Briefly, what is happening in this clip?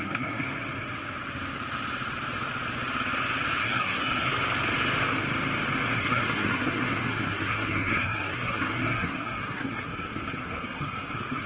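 Dual-sport motorcycle engine running along a rough dirt trail, its level rising and falling with the throttle.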